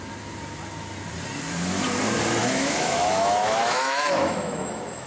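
Lamborghini Aventador LP700-4's V12 accelerating away in a short pull. The engine note climbs for about two seconds and then breaks off, and the sound falls away as the car moves off.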